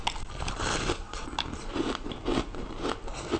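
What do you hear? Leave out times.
Close-up crunching of a grainy block of purple-coloured ice being bitten and chewed: dense, rapid crackles as the teeth break through the brittle ice.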